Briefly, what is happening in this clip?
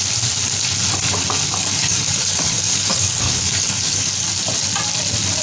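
Onion and tomato masala sizzling in hot oil on a flat iron tawa.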